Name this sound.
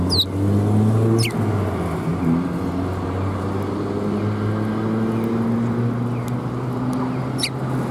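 sparrow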